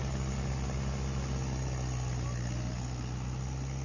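Diesel engines of two Mahindra 575 XP Plus tractors running hard and steady as the tractors pull against each other on a taut tow rope in a tug-of-war. The engine note holds a constant low pitch.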